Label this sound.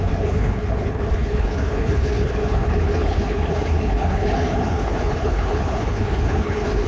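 background noise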